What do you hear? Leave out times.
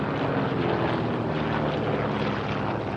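Several Saab 91 Safir light aircraft flying aerobatics overhead, their flat-six Lycoming piston engines and propellers running at power with several engine notes overlapping and slowly shifting in pitch.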